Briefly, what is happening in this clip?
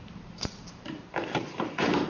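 Plastic clicks and knocks at a washing machine's detergent dispenser drawer.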